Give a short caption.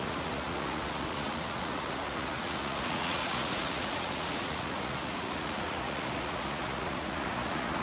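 Surf breaking and washing up a sandy beach, a steady hiss with wind rumbling on the microphone.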